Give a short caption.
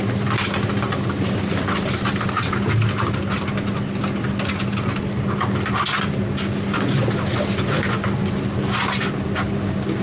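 Scattered light taps and clicks from a small pet moving about on a wooden floor, with rustling of a padded quilt, over a steady low hum.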